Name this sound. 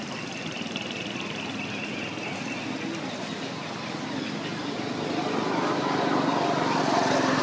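engine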